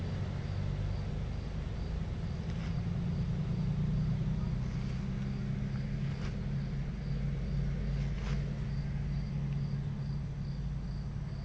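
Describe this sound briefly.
Vehicle engine idling steadily, a low hum.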